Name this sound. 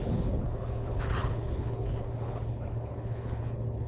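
outboard motor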